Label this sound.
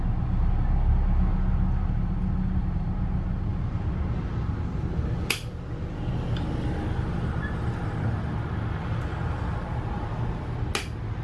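snap ring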